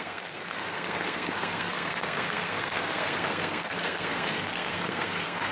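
Light rain falling on standing floodwater and banana leaves: an even hiss with scattered single drop hits.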